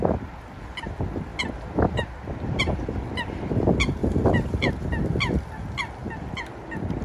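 Waterbirds calling in a rapid run of short, slightly falling calls, about two to three a second, starting about half a second in. Wind rumbles on the microphone underneath.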